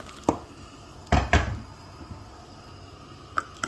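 Kitchenware knocking and clinking while coffee is being made: a sharp knock about half a second in, a heavier double thud around a second and a half, and two light clicks near the end.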